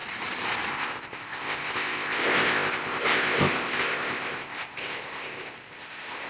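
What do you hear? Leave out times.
Masking paper and tape being ripped and crumpled off a freshly painted vehicle body by hand: loud, irregular crackling and rustling of paper.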